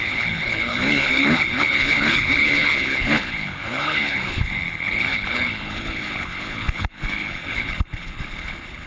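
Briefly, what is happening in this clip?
Suzuki RM-Z250 motocross bike's single-cylinder four-stroke engine, heard from a handlebar-mounted camera while the bike is ridden on a dirt track, revving up and down again and again.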